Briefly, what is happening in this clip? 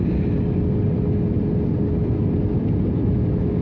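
Jet airliner cabin noise during descent.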